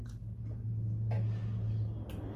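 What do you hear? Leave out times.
Close-up eating by hand.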